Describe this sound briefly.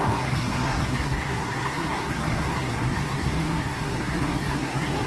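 Tractor engine running steadily under load as its loader lifts a wind-turbine tower upright.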